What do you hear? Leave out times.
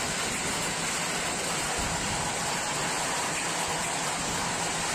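Hailstorm: hailstones pelting down in a rapid patter of separate hits.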